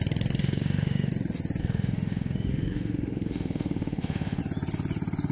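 Small engine running steadily, with a rapid, even pulse.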